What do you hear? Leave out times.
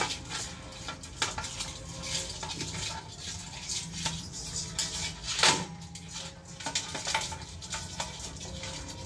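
Live rice crabs' legs and claws clicking and scraping against a wet stainless steel bowl as a hand moves them about. The clicks and scrapes come irregularly.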